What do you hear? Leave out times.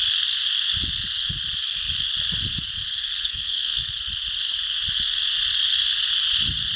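Chorus frogs calling in a dense chorus, many trilling calls overlapping into one continuous high-pitched sound.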